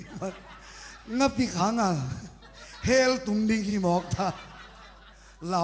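A man laughing and chuckling into a handheld microphone, in several short bursts broken by a few spoken syllables, with one longer laugh about three seconds in.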